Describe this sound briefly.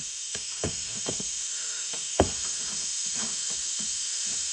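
Pry bar working at the crimped metal ferrule on a transmission cooler hose line, spreading the split crimp: scattered metal clicks and scrapes with a few louder knocks.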